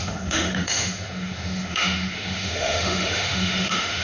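A steel spoon stirring beans and carrots frying in a steel pressure cooker, knocking and scraping against the pot several times over a steady sizzle.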